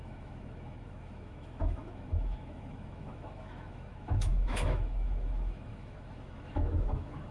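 Tram running with a steady hum, broken by several short low thuds and, about halfway through, a louder rumbling stretch with two sharp clicks.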